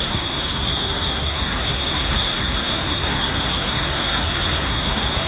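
Hurricane-force wind and rain, the wind buffeting the microphone in a low rumble, with a steady high whine over the hiss.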